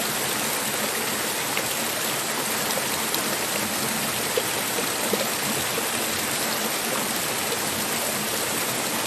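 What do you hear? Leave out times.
Steady rush of a small waterfall over rocks, with water pouring from a pipe spout into the stream. A few faint clicks sound now and then.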